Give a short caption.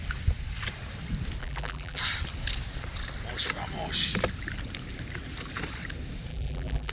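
Wind rumbling steadily on the microphone of a small inflatable boat on a choppy sea, with water slapping and splashing against the hull. A few short vocal sounds break in now and then.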